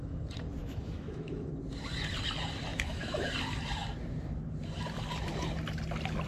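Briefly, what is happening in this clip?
Spinning reel being cranked in two stretches, its gears whirring with fine ticks, as a yellow perch is reeled in with light splashing at the surface, over a steady low rumble.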